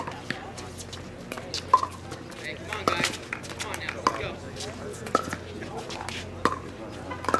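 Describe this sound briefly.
Pickleball paddles striking a hard plastic ball.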